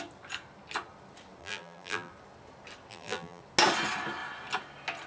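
A steel wheel stud being pressed out of a cast MGB hub in a shop press: a run of sharp metallic clicks at about two a second, then a loud crack about three and a half seconds in as the stud breaks free, ringing briefly, followed by more clicks.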